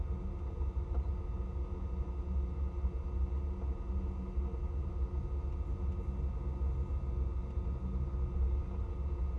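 Rally car's engine idling steadily, a low rumble heard from inside the cabin while the car waits stationary.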